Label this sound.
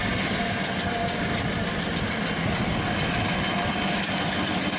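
diesel locomotive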